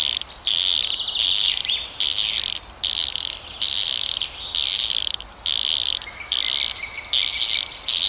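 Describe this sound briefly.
Birds chirping.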